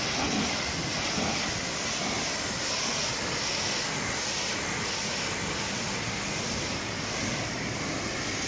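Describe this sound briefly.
High-pressure washer jet spraying water onto a truck.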